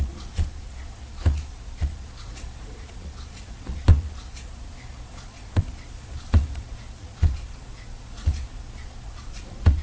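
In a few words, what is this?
computer mouse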